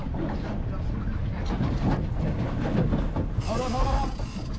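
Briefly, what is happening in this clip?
Wind and a boat's motor running at sea, with occasional shouted voices.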